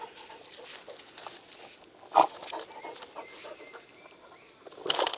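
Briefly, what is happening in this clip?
Hunting dog whining in quick repeated cries as it digs into a burrow.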